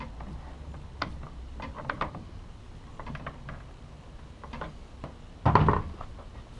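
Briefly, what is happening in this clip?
Scattered light metal clicks and knocks as the retaining nut is turned onto the steel housing of a hot tapping machine.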